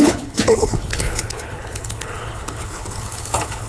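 Metal grill tongs clicking and clattering against charcoal briquettes and the grill as a porterhouse steak cooking directly on the coals is picked up to be flipped, after a short vocal sound at the start.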